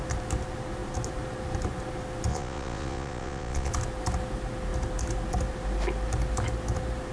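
Computer keyboard typing: irregular keystroke clicks as short numbers are typed and Enter is pressed after each, over a steady background hum.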